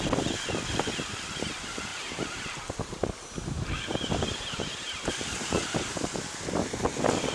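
Wind buffeting the microphone over surf washing in, with the whirr of a fixed-spool fishing reel being wound in, stopping and starting a few times.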